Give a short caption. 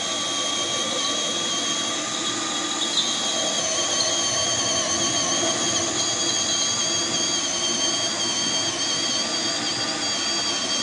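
Cordless drill running continuously under load, boring through the steel side panel of a Yoder YS640 smoker: a steady motor whine whose pitch drifts slightly.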